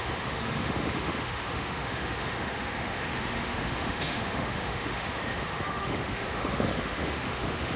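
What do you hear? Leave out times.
Diesel engines of a tipping dump truck and a crawler bulldozer running together, a steady dense rumble.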